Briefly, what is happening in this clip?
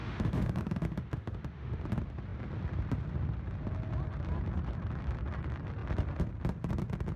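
Aerial fireworks bursting in quick succession, a dense, unbroken run of bangs and crackles.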